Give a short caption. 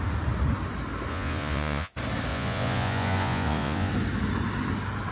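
Road traffic: a steady noise of cars passing on a street.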